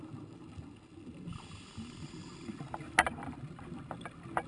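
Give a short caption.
Scuba diver breathing through a regulator underwater, heard through the camera housing.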